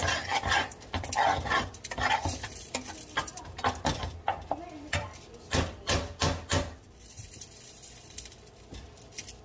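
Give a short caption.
A spatula stirring and scraping a flour-and-drippings gravy roux in a pot, a quick run of scrapes and clicks against the pot.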